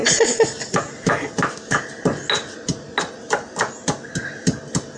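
Stone pestle pounding dried anchovies in a stone mortar (lesung batu): a steady run of short knocks, about three strokes a second.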